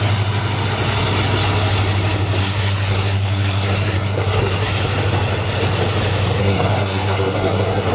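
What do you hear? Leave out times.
Indian Railways diesel locomotive hauling passenger coaches past: a steady low engine throb over the rumble of wheels on the track.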